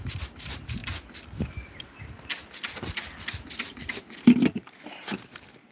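Stones clacking and coarse gravel scraping as a gloved hand digs a river stone out of sandy grit, a string of short knocks and scrapes with one louder thump about four and a half seconds in.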